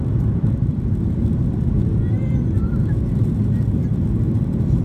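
Steady low rumble inside the cabin of a Boeing 737-800 climbing out: its CFM56 turbofan engines and the rush of air, heard from a window seat over the wing.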